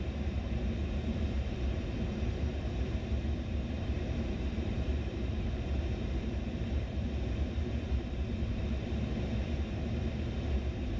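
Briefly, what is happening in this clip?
A-10 Thunderbolt II's twin TF34 turbofan engines and rushing air, heard inside the cockpit as a loud, steady roar. A thin whine rides on it.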